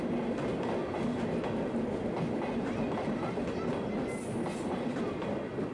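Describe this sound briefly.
Bangladesh Railway intercity passenger coaches rolling past close by on a curve: a steady rumble of steel wheels on rail with clickety-clack over the joints and two brief high wheel squeals.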